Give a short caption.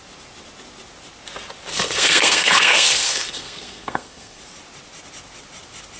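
Pencil drawing on paper.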